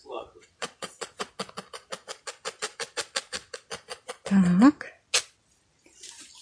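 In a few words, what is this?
felting needle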